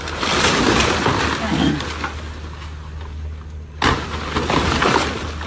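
Rustling and crackling of a felled banana plant's large leaves and stalk as they are pulled and handled, with one sharp knock about three and a half seconds in.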